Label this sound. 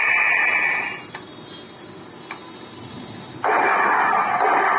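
animal repeller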